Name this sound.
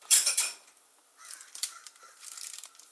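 wax paper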